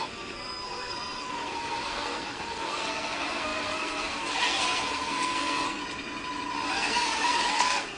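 1:16 scale RC model tanks driving: electric drive motors and gearboxes running with a steady whine, the Leopard 2A6 model towing the T-55 model. The sound rises twice and cuts off suddenly near the end as the tanks stop.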